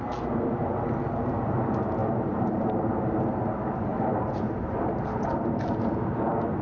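Twin-engine jet airliner flying overhead, its engines making a steady, continuous noise.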